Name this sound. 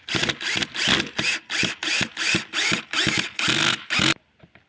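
drill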